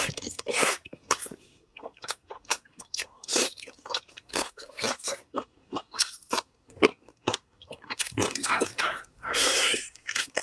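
Close-miked chewing of bone-in braised beef ribs: a steady, irregular run of short sharp crunches, with a few longer wet bursts near the end.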